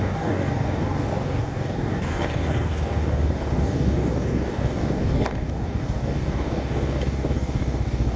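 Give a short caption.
Kawasaki KLR650's single-cylinder four-stroke engine running while the motorcycle rides along.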